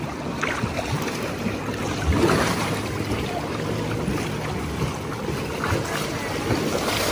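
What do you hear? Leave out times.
Water sloshing and splashing around an African elephant moving in a pond.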